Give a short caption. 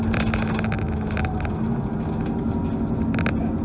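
Dennis Trident double-decker bus under way, heard from inside the upper deck: a steady diesel engine drone with frequent rattles and clicks from the bodywork.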